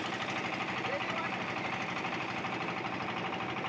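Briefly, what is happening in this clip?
A boat's engine running steadily underway.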